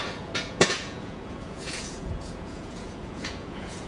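Metal clanks and knocks of a motorcycle rear paddock stand being set under the swingarm to lift the rear wheel. Several sharp clanks come in the first second, the loudest just under a second in, followed by a few fainter knocks.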